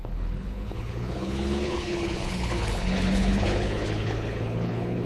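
A car's engine running nearby, its low hum shifting slightly in pitch, with engine and tyre noise swelling toward the middle and easing off again, as of a car passing slowly.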